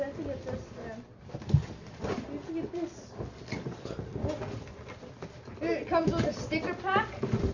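Indistinct voices talking, with cardboard packaging knocking and scraping and plastic wrap rustling as a boxed scooter is handled and pulled out of its box. A sharp knock comes about one and a half seconds in.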